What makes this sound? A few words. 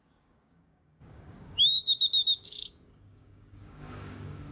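thrush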